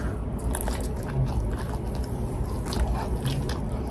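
Close-up mouth sounds of a person biting and chewing cheesy bread, with small wet clicks and smacks.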